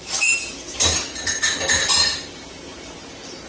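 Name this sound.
dishes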